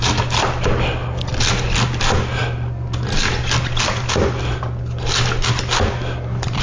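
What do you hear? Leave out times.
A 240 mm kiritsuke gyuto chef's knife chopping celery on a cutting board: a run of quick, uneven knife strikes against the board.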